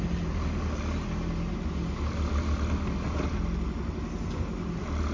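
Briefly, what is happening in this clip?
Diesel engine of a backhoe loader running at work.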